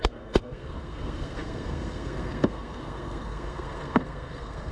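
Three quick hand claps, then a steady wash of water and wind around a small boat, with two light knocks later on.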